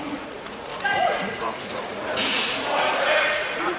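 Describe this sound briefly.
Steel longsword blades clashing a few times during sparring, each clash ringing and echoing through a large hall, with footfalls and voices between.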